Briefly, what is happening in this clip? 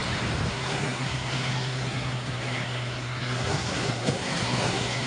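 Small waves washing on the sand with wind on the microphone, over a steady low hum.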